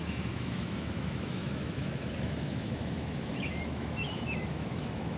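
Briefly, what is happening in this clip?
Outdoor ambience.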